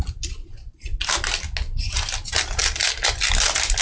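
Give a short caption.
Trading-card pack wrappers being torn open and crinkled by hand, with irregular crackles and rustles.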